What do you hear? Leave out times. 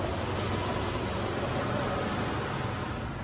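Water spray from a Laserwash G5 touchless car wash hitting the car's roof and sunroof glass, heard from inside the cabin over a steady low rumble.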